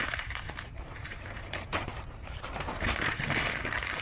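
Sheets of paper being crumpled into balls by hand, in a few uneven spells of rustling, the loudest about three and a half seconds in.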